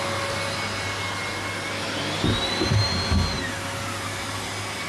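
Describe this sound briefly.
Miele C3 Complete canister vacuum switched on.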